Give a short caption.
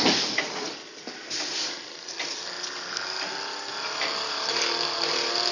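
A K'nex fairground-ride model's small 12 V electric motors driving its plastic gear trains. A few short plastic clicks and rattles come first.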